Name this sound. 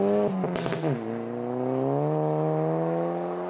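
car exhaust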